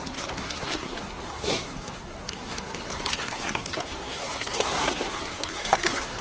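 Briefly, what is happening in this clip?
River water trickling and sloshing against an inflatable boat, broken by irregular splashes, rustles and knocks as a freshly caught fish is handled.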